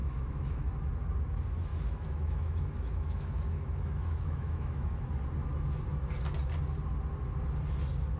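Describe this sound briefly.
Steady low rumble of kitchen machinery.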